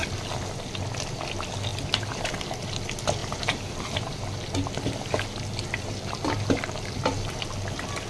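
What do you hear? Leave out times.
Beef curry simmering in a pot in the juices released by the meat, a steady bubbling sizzle dotted with many small pops.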